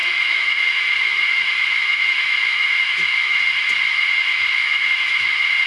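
A steady, loud hiss with a constant high whine running through it, and a faint tick or two about two and a half to three and a half seconds in.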